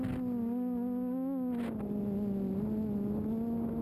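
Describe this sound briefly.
QAV500 quadcopter's brushless motors and propellers buzzing steadily in flight, heard from the onboard camera.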